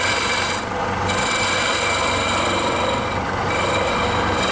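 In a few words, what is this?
wood lathe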